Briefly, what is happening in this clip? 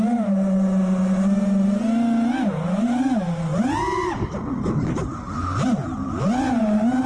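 FPV freestyle quadcopter's brushless motors and propellers buzzing, heard from on board.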